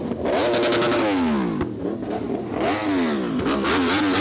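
Sport motorcycle engines revving hard as the bikes ride past. The pitch climbs and drops several times, with a run of quick blips in the second half.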